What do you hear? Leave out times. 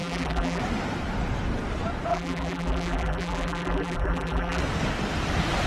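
Sea waves washing onto a sandy beach in a steady, continuous wash, with wind rumbling on the microphone.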